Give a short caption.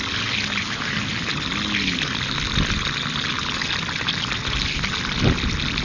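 A steady stream of water falling and pouring, with a papaya being rinsed in it.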